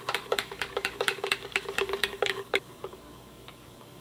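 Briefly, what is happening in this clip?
Liquid poured into a cup.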